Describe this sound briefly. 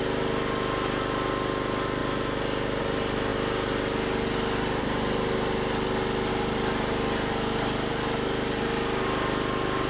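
Lawn tractor engine running steadily at a constant speed.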